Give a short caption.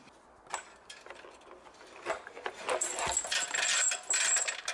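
Steel tow chain clinking and rattling as it is handled around the trunk.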